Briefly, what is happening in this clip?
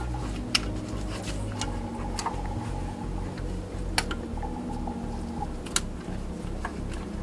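Irregular clicks and small knocks of hands working an engine wiring harness and its plastic clips, about a dozen spread through.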